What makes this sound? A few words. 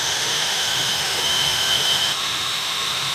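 power drill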